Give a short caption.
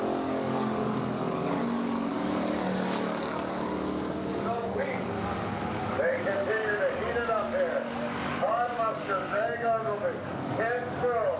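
Several thunder-class stock car engines running hard around a paved oval, a dense drone of overlapping engine notes.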